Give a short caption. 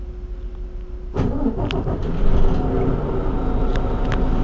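Mercedes-Benz Citaro G articulated bus diesel engine: a quiet steady hum with a held tone.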